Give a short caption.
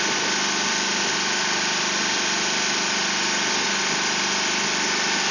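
Newly built Ford 351 V8, carbureted, running on an engine dyno during its break-in, holding a steady speed.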